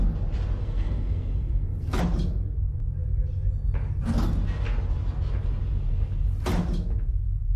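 Spaceship-interior ambience: a steady low hum with a swishing whoosh repeating about every two seconds.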